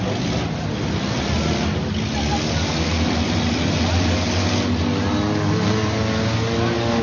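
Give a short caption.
Several car engines running and revving at once in a demolition derby, their pitches rising and falling over one another without a break.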